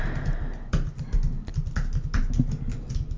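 Typing on a computer keyboard: a string of irregular key clicks as login details are entered at a sign-in prompt, cut off abruptly just before the end.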